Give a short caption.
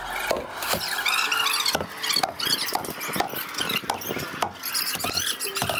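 Excited high-pitched shouts and squeals from onlookers over a string of sharp knocks and slaps, while a heavy truck tyre is flipped over on concrete.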